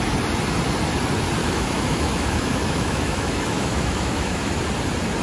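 Steady rush of a fast mountain river running white over boulders, cutting in suddenly just after the start.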